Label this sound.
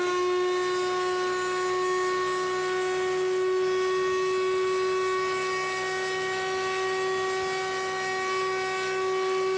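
air raid siren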